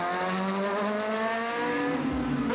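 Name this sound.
motorcycle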